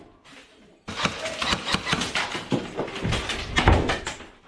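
A gloved fist banging on an interior door: a quick, irregular run of knocks starting about a second in and stopping just before the end.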